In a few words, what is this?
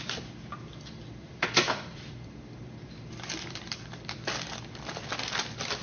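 plastic bag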